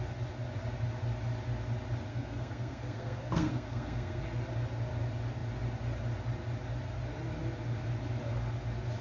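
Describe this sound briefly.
A steady low machine hum throughout.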